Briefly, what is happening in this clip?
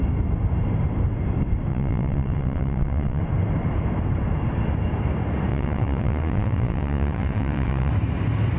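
Military jet engines in successive runway clips.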